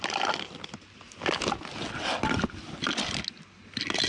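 Short rustling and clicking handling noises, about five brief bursts a second or so apart, as containers of pop-up boilies are rummaged through.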